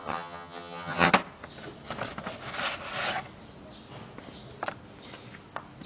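A new cabin air filter being slid out of its cardboard box and handled: a sharp knock about a second in, a longer rustle of cardboard and filter around two and a half seconds in, and a few light clicks.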